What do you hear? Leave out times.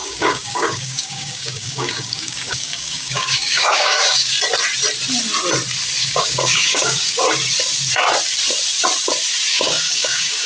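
Minced chicken and chopped onions sizzling in hot oil in a steel pan. A metal spoon scrapes and clinks against the pan in short, irregular strokes as the mixture is stirred.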